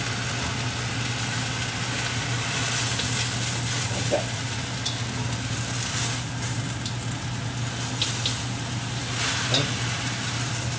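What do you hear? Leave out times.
Water spinach sizzling in a hot, thin wok, turned with tongs that tick against the pan a few times, over a steady low hum.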